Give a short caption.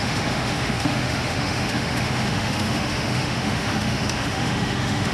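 Egg-coated chicken pieces deep-frying in a commercial fryer: the oil bubbles and sizzles steadily as a wire spider strainer stirs through it. A steady hum from the kitchen exhaust hood runs underneath.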